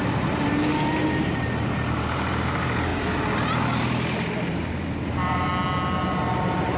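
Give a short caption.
Diesel farm tractors running as they drive past one after another.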